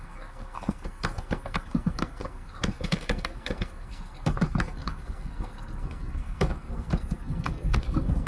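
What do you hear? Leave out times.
Typing on a computer keyboard: irregular runs of keystroke clicks with short pauses between words.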